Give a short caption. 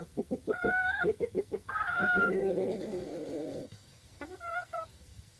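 A backyard flock of hens and a rooster clucking.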